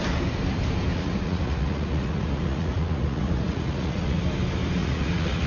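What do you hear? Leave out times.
HO-scale Auto World 4 Gear slot cars running laps on a layout track: a steady electric motor hum and rolling noise.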